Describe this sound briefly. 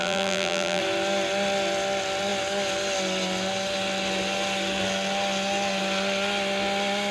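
Two-stroke chainsaws running at high revs while cutting through OSB roof sheathing.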